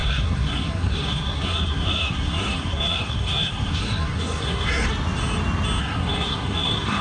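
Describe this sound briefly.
Busy road traffic at an intersection: motorcycles, auto-rickshaws and cars running with a steady rumble, and horns tooting over and over, often in quick short beeps.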